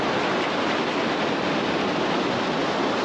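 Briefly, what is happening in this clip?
Surf breaking and washing up a sandy beach: a loud, steady rush of waves with no let-up.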